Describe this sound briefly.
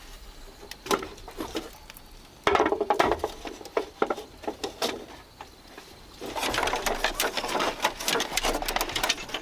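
Thin split-bamboo strips clicking, crackling and rustling as they are threaded and pulled tight through the edge of a woven bamboo basket to bind on its rim hoop.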